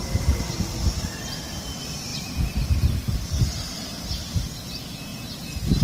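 Wind buffeting the microphone in irregular low rumbling gusts that get much stronger about five and a half seconds in, over a faint outdoor background with thin high calls that fit birds.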